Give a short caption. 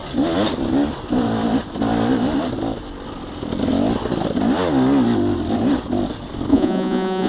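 Dirt bike engine under hard, changing throttle on an off-road trail, its revs rising and falling quickly and over and over, with knocks and clatter mixed in.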